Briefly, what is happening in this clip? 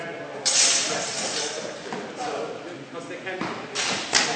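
Steel practice swords clashing in sparring: a few sharp strikes with a brief metallic ring, echoing in a large hall.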